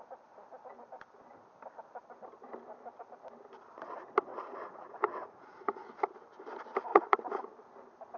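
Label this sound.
chicken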